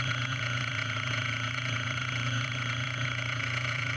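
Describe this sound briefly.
Radio-controlled model helicopter's motor and rotors running in flight, recorded on board.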